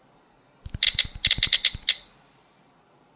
typing-phone
I recorded different variants of typing with my phone - it's good for titles, revealed as if they're being typed.
Recorded with Zoom H4n.
dial, phone, typing, buttons, smartphone